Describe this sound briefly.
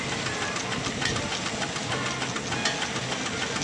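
Steam traction engine running steadily, a dense mechanical clatter with many small knocks.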